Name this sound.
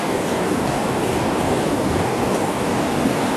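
rapids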